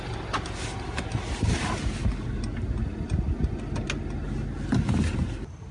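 Scattered clicks and soft thumps of someone climbing into a car's driver's seat and pressing buttons on the centre console. The sound drops to a quieter background near the end.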